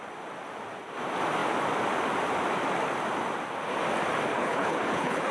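Rushing water of a rocky river pouring through rapids between boulders, a steady rush of white water that gets louder about a second in.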